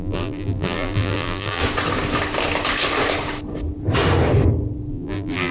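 Kitchen handling noises: a spice jar and utensils being handled on the counter, with irregular rustling and scraping and a louder scrape about four seconds in, over a steady low hum.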